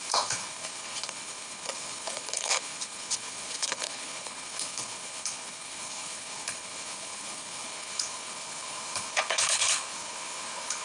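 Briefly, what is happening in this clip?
Keys clicking on a breadbin Commodore 64 keyboard as the file lists are stepped through: irregular single presses, with a few short quick runs of presses.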